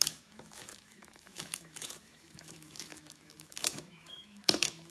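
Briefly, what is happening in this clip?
Hands squishing, squeezing and pulling apart a thick, foamy popcorn slime, giving irregular crackling and popping clicks, a few of them louder snaps.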